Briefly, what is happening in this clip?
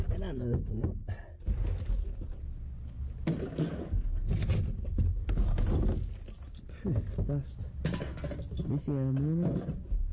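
Rummaging through a plastic wheelie bin: bin bags rustling and glass bottles clinking and knocking as they are handled, many sharp knocks in a row, with indistinct voices now and then.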